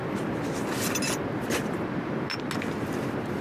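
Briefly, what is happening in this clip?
Camping gear being handled over a steady outdoor background noise.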